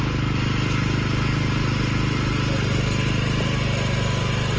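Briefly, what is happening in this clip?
Small engine of an Agria walk-behind rotary tiller running steadily while its tines hoe the soil.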